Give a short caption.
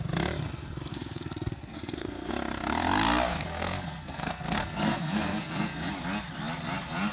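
Dirt bike engines revving up and dropping back over and over, the pitch climbing and falling with each throttle burst and gear change as the bikes ride a sand track.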